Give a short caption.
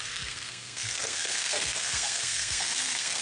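Zucchini, yellow squash and carrots sizzling in oil in a pan on high heat, stirred with a wooden spoon that knocks and scrapes against the pan.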